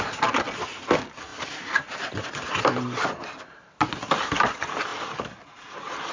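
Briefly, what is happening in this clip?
Handling noises as items are picked out of a box: packaging and cables rustling and rubbing, with scattered clicks and knocks as things are set down.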